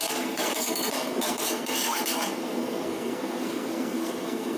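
A spoon stirring and scraping in a metal pan of half-fried potatoes, mixing in food colour. There are quick clinks and scrapes through the first two seconds or so, then it quietens.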